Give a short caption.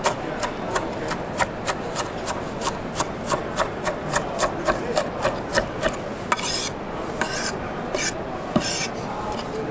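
ShanZu chef's knife chopping onion on a wooden cutting board.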